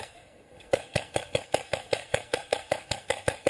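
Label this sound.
paintball marker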